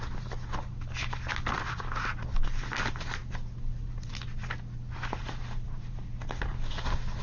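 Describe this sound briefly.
Sheets of paper rustling and crinkling in irregular bursts as they are handled and leafed through, with sharp clicks and taps among them.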